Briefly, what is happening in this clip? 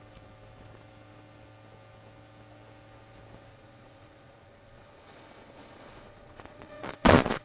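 Electromagnetic hum from a 1996 Tube Stock train's electrical equipment, picked up by a telephone induction coil.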